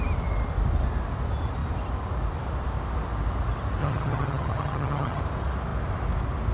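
Open-field ambience: a steady low rumble of wind, with a few faint, brief bird chirps and a clearer bird call near the end.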